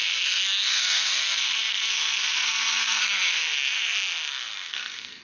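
Hyper Tough oscillating multi-tool switched on. Its motor comes up to speed at once, runs steadily for about three and a half seconds, then winds down with its pitch falling away as it is switched off. It is running again after a cracked solder joint on its circuit board was resoldered.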